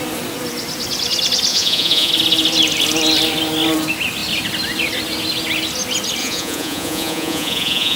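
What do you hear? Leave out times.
A bumblebee buzzing as it forages in a peony flower, its hum wavering in pitch as it moves about.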